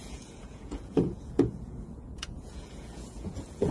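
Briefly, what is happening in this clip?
Polaroid instant camera taking a picture.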